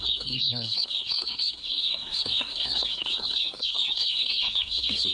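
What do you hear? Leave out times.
A brood of baby chicks and ducklings peeping constantly, many high-pitched, rising-and-falling peeps overlapping in a dense stream.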